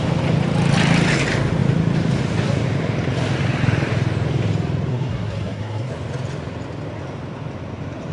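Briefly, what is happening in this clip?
Road traffic: cars passing one after another, each swelling and fading over a steady engine hum.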